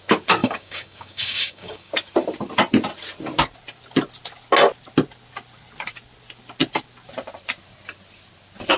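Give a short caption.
Rolling pin and hands working thin dough on a tabletop.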